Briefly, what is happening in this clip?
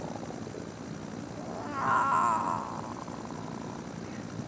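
A monster's roar, three loud roars in a row.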